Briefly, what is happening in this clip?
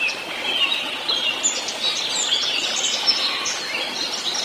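A dense chorus of many songbirds chirping and singing without a break, over the soft, steady rush of a waterfall.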